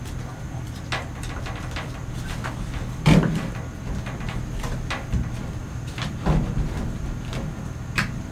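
Irregular knocks and clicks of hands working a gasket strip onto a pickup's bed rail under a camper shell, the loudest knock about three and a half seconds in.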